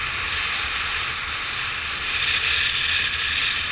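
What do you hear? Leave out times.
Continuous rush of wind buffeting the microphone of a helmet-mounted camera, with the hiss of skis or a snowboard sliding and scraping over packed snow during a run down a ski slope.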